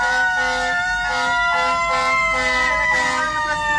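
Several sirens sounding together: a few held tones slowly drifting down and up in pitch, with a short pulsing tone repeating about three times a second underneath.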